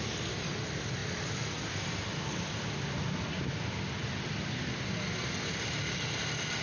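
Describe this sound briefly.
An electric commuter train (KRL multiple unit) runs past with a steady rumble of wheels on rail.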